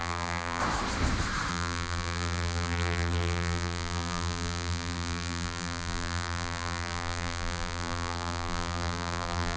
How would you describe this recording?
In the woods, It has now become residential, Traffic Sound, Cicadas cry, Sony PCM D50+ Soundman OKM II